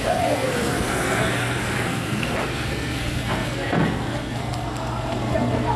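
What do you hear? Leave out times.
Food and oil sizzling on a hot teppanyaki griddle.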